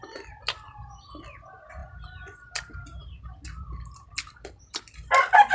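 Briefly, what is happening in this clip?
A rooster crowing.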